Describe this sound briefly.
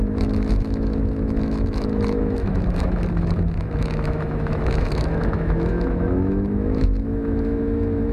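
Mazda MX-5's four-cylinder engine heard from inside the cabin as it is driven on snow, its revs climbing and dropping several times.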